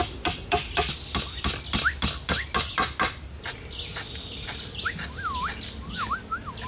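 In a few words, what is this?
hammer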